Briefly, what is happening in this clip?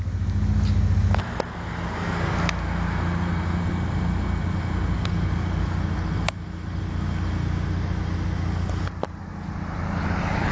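Street traffic.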